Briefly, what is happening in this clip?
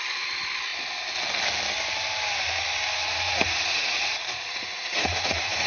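Small electric chainsaw cutting branches in separate runs.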